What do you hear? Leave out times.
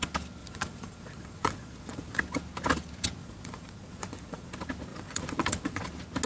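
Plastic keycaps being pushed onto the 3D-printed key stems of an HP-86 keyboard: faint, irregular plastic clicks and clacks.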